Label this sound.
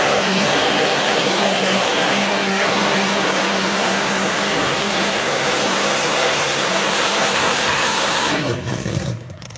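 pulling tractor engine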